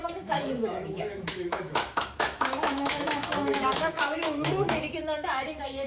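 Hands clapping: a quick run of sharp claps from about one and a half seconds in until about five seconds, over women talking.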